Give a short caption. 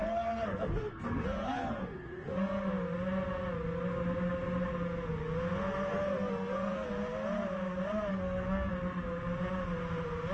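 FPV racing quadcopter's four Racerstar 2205 2300kv brushless motors spinning three-blade 5-inch props, a loud whine whose pitch rises and falls continuously with the throttle.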